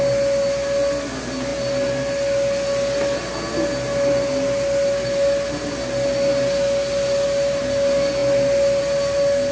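VacMaster vacuum cleaner running with a steady high motor whine over a rushing of air, its loudness swelling and dipping a little.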